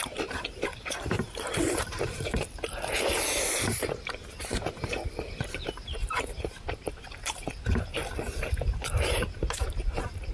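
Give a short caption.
A person eating fried pig's feet, picked up close by a clip-on microphone.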